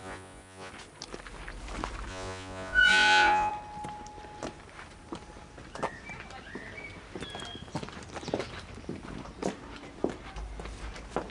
walking towards and entering a small church where the "Bascanska ploca" was discovered(a pluteus with old slavic characters chiselled out in stone, crucial document of Croatian history);since 1100 till 1850 it lay forgotten on the floor;in the decade of strong patriotic pathos (1990-ties) the church was full of moist, scorpions could be seen around; commentaries of 2 women who opened the church for us are related to that subject